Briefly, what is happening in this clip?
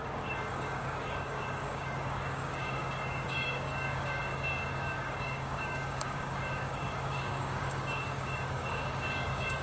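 Canadian Pacific freight train approaching behind its diesel locomotives: a low engine drone grows steadily louder.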